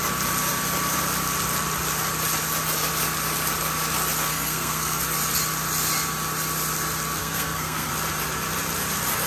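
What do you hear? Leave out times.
Pressure washer engine running steadily with a constant hum.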